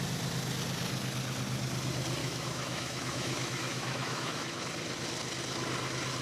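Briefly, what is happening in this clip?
Diesel-electric freight locomotives running on the line: a steady, loud low engine drone with wheel and rail noise.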